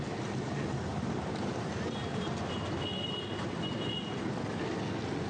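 Steady background noise of a busy street-food stall, with a few faint short high tones about halfway through.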